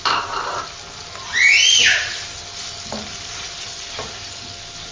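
Chicken, onion and freshly added chopped tomato sizzling in a non-stick wok while a plastic spoon stirs them, with a light tap or two against the pan. About one and a half seconds in there is a short, loud high squeal that rises and falls.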